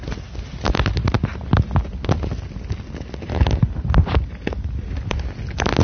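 Dry twigs and grass rustling and crackling in a few short, irregular clusters as an old nest is handled and poked through.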